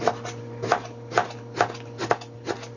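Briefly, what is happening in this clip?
Kitchen knife slicing through an eggplant on a cutting board, each cut ending in a short knock on the board.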